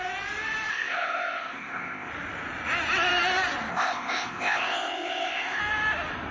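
Traxxas T-Maxx nitro monster truck's .18 two-stroke glow engine revving as the truck is driven, its high-pitched whine rising and dropping several times. It is loudest about three to four seconds in.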